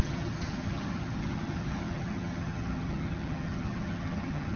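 Steady low rumble inside a moving vehicle, with a few faint clicks.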